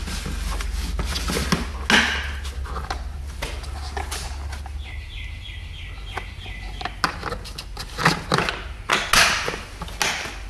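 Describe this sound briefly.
Sharp clicks and knocks of a black plastic hard carrying case being unlatched and opened.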